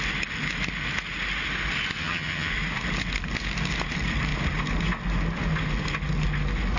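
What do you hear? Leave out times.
Race car engine running at speed, heard through heavy wind buffeting on the camera microphone, with a deep steady rumble and an engine note that shifts up and down.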